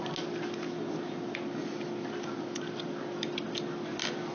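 Scattered sharp clicks and taps of a screwdriver working against the plastic housing of a snowplow light module as its cover is pried and worked off, the loudest click about a third of a second in and a few quick ones near the end. A faint steady hum runs underneath.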